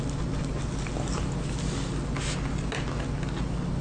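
A person biting and chewing a flaky croissant close to the microphone, with soft mouth sounds and a few crisp crackles.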